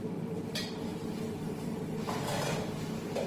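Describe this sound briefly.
Metal pots and utensils clinking and clanking now and then, about half a dozen separate knocks, over a steady low hum from the kitchen.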